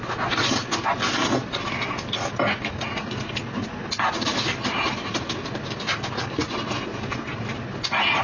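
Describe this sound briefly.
Close-miked eating: wet chewing and lip-smacking on sheep-head meat, with irregular sharp smacks and the sticky tearing of meat pulled from the bone by gloved hands.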